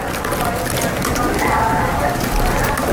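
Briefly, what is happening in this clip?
Laptop keyboard keys clicking in irregular runs, with a faint murmur of voices underneath.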